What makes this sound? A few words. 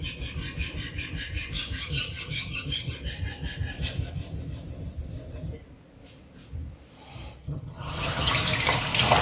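knife sharpening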